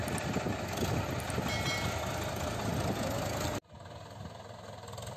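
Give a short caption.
Diesel tractor engines running loud and close.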